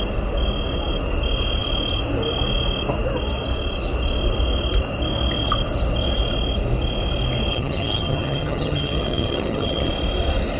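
Insect chirping in a steady, even rhythm, about one and a half high chirps a second, over a low crowd murmur. Near the end the chirping fades and long held band notes begin.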